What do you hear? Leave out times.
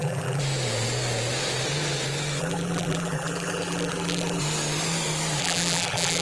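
Turbocharged diesel engine of a Super Farm class International pulling tractor running flat out down the track, with a rising turbo whine.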